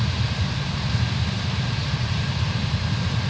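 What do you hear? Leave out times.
Claas Lexion 7400 combine harvester running steadily while harvesting barley: a continuous low engine drone with an even mechanical hiss over it.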